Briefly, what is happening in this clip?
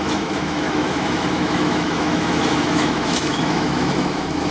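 London bus engine and drivetrain heard from inside the passenger saloon, running continuously. Its note rises and falls several times as the bus accelerates and slows in traffic, over steady road noise, with occasional clicks and rattles from the cabin fittings.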